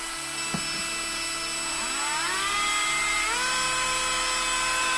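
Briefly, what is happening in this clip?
Ryobi 18V One+ rotary tool station's motor running at high speed, driving its flex-shaft handpiece as the bit cuts into a plastic helmet.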